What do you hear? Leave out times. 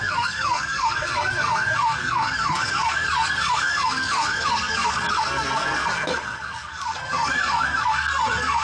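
Emergency vehicle siren in a fast yelp.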